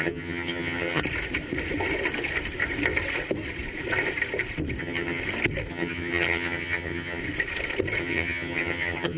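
Water rushing and splashing along the hull of a paddled outrigger canoe, a steady noise.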